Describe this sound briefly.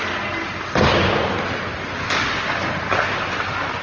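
Ice hockey play in an echoing rink: sharp knocks of sticks and puck.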